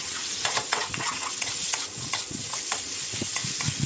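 Metal spatula scraping and tossing pieces of pork belly around a metal wok, with irregular scrapes and clinks over a steady sizzle of frying. The shrimp-paste sauce is cooking down onto the pork.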